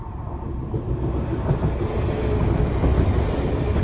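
Northern Ireland Railways diesel multiple unit passing close by over a level crossing. Its rumble builds up about a second in, with a few sharp wheel knocks and a short steady whine in the middle.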